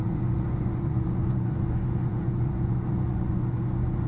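A steady mechanical drone with a constant low hum, unchanging throughout.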